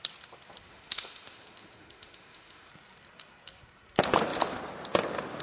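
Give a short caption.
Burning scooter crackling, with sharp pops throughout.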